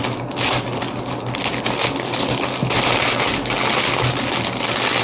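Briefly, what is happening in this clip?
Clear plastic bag crinkling and rustling in irregular crackles as it is handled and pulled open by hand.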